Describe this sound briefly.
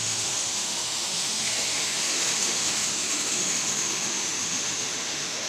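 HO scale model train rolling along the layout's track against a steady hiss of indoor background noise.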